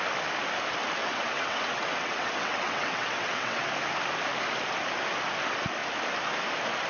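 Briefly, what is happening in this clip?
Small stream running over rocks, a steady, even rush of water.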